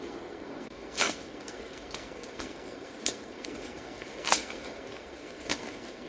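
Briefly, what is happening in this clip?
Large leaves being picked and handled by hand: about ten short, sharp snaps and crisp rustles at irregular intervals.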